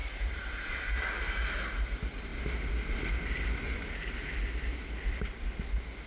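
Wind buffeting the microphone of a skier's camera in a gusty low rumble, over the hiss and scrape of skis running on packed, groomed snow. A few sharp clicks, the loudest about five and a half seconds in.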